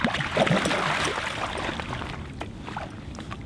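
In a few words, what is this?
water splash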